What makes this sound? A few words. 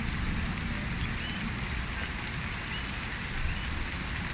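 rain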